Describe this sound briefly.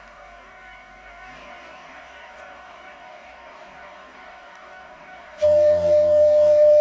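Kominato Railway Satoyama Torocco locomotive sounding its whistle in three long blasts at one steady pitch with a hiss.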